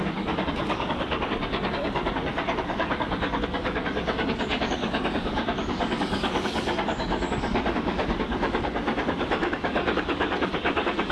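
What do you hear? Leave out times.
Two-cylinder BR Britannia Class 4-6-2 steam locomotive No. 70000 working hard up a 1 in 60 gradient with a heavy train: a loud, rapid, unbroken exhaust beat from the chimney, the sound of a locomotive struggling with its load.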